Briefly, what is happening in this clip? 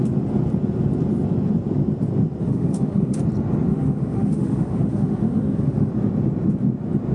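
Steady cabin noise of a jet airliner in flight, heard by a window over the wing: engine and airflow noise as an even low rumble that does not change.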